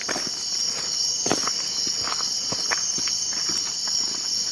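A steady, high-pitched chorus of night insects, crickets or the like, with scattered footsteps on the path.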